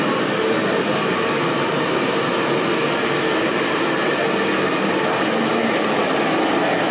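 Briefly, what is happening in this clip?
Handheld hair dryer running steadily: a constant rush of air with a faint steady whine, unchanged throughout.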